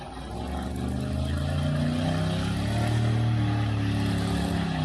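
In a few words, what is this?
truck engine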